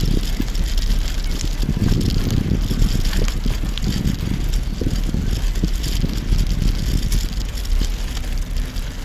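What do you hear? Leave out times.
Wind buffeting the microphone over the rumble of bicycle tyres rolling on rough asphalt, with a few small clicks and rattles from the bike.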